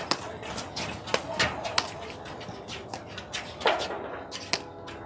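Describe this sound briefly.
Platform tennis rally.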